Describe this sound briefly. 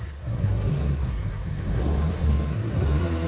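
Subaru Forester XT's turbocharged flat-four engine running as the car is driven onto a chassis dyno.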